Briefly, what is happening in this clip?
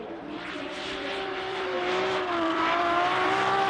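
Turbocharged 2JZ inline-six engine of a Toyota GT86 drift car held high in the revs through a long drift, its tyres spinning and smoking on the tarmac.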